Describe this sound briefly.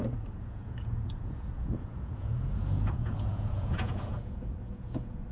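Scattered clicks, knocks and rustles of tools and parts being handled.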